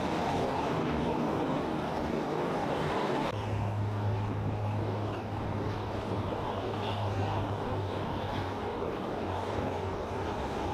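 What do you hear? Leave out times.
Steady wind and water noise with the low drone of motor boat engines.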